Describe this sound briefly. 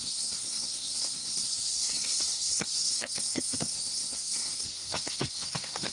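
A steady high hiss with many scattered clicks and knocks.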